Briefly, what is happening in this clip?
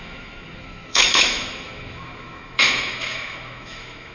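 Airsoft gun firing.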